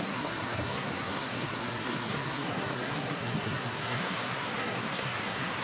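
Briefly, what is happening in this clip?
Mountain stream rushing over small rocky cascades into a pool: a steady, even rush of water.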